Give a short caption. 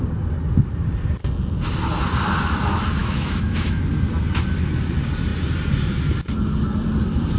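Cessna Citation Mustang's twin Pratt & Whitney PW615F turbofans, heard as a steady jet hiss over a low rumble as the jet rolls out after landing. The higher hiss drops out and comes back abruptly a few times.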